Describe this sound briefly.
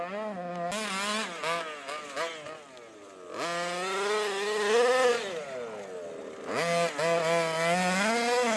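The 26 cc two-stroke petrol engine of an HPI Baja 5T 1:5 scale RC car, fitted with a Jet-Pro pipe, revving up and down over and over as the throttle is worked. Several times it drops back briefly before revving again.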